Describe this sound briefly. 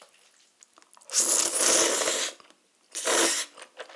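Close-up eating sounds of rabokki: wet chewing with many small clicks. A few louder moments stand out.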